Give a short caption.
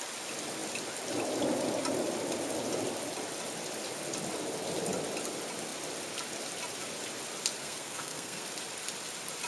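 Heavy torrential rain falling steadily.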